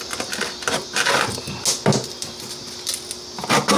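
Old floor tile being pulled up by hand, with scraping and crackling and two sharp snaps or knocks, one about two seconds in and one near the end.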